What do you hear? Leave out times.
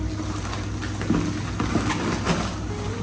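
Soaked cardboard packaging being pulled open and handled by hand.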